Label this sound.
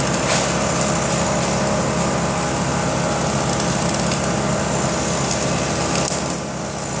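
small engine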